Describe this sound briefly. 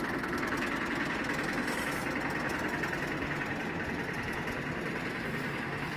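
Single-tube fabric reversing machine running.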